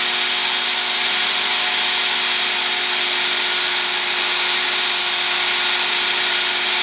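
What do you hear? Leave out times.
Work Sharp electric belt knife sharpener running with a steady motor whine and belt hiss.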